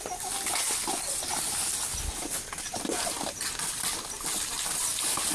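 Farm livestock calling now and then, with short sounds about halfway through and again near the end, over a steady high-pitched outdoor background.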